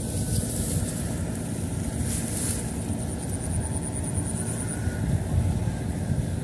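Wind buffeting the microphone outdoors, a steady low rumble that rises and falls unevenly. About halfway through, a faint, fast high-pitched ticking joins it briefly.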